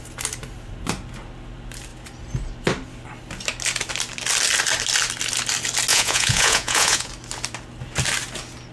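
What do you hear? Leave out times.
Scattered light clicks of trading cards being handled.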